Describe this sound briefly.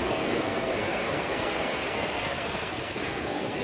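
North Sea surf on a rising tide.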